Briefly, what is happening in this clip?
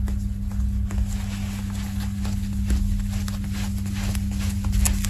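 Hands pressing and rubbing a sheet of suede against a rubber shoe sole, heard as faint scattered rustles and light clicks over a steady low hum.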